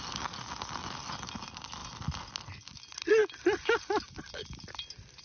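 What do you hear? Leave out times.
Steady hiss of flames flaring out of a pot on a portable butane-canister camping stove.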